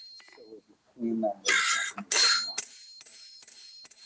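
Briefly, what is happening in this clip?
Mostly quiet.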